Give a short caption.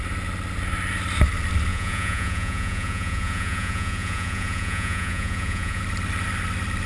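Electric winch on a tracked Can-Am Outlander 800R ATV running under load with a steady whine, reeling in cable to haul the machine out of a snow drift.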